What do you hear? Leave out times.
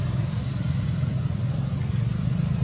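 Steady rumble of motor traffic on a road.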